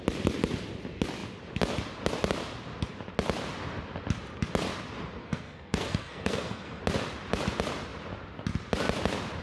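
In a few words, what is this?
fireworks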